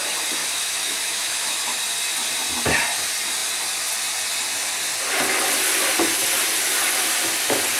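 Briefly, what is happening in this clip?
Hand-held shower head spraying water into a plastic basin in a bathtub.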